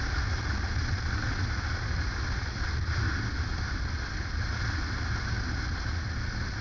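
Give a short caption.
Yamaha Ténéré adventure motorcycle cruising at a steady speed: an even engine drone with wind noise rushing over the microphone.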